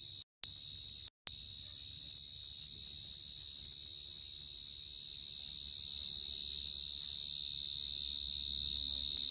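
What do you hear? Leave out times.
Cricket chirping in one continuous, steady high-pitched trill.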